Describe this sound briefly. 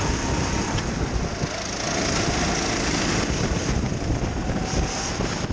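Go-kart engine heard from onboard while racing, running hard with its note rising and falling as the kart accelerates and slows for corners, under a dense rush of wind and road noise.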